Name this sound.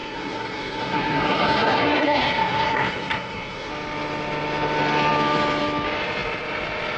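woodworking machine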